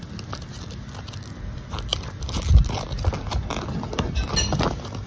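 Crinkling and rustling of a small toy packet's wrapper and a paper leaflet being handled and unfolded: a string of small crackles that gets busier about two seconds in, with one louder knock about halfway through.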